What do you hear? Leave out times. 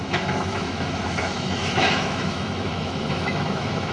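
Hydraulic excavator's diesel engine running steadily while it tears down a brick building, with scattered sharp knocks and cracks of breaking masonry.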